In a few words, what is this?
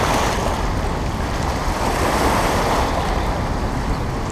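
spillway water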